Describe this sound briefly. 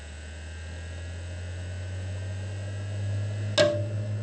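StylPro Squeeze Blender makeup-sponge cleaner spinning a wet sponge in its bowl: a steady electric motor hum that grows louder, with a faint rising whine.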